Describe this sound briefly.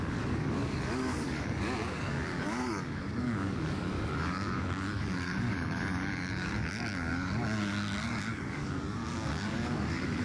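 Husqvarna motocross bike engine revving hard and dropping off again and again as it is ridden around the track and over jumps, its pitch rising and falling with the throttle.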